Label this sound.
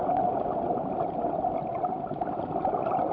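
scuba bubbles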